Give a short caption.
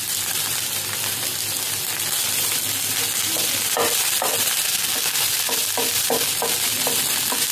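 Butter and oil sizzling steadily in a nonstick frying pan around browned chicken pieces.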